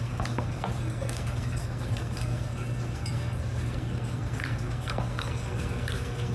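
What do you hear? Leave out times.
Bengal cats crunching dry kibble: irregular, crisp clicks of chewing and of kibble against a ceramic bowl, over a steady low hum.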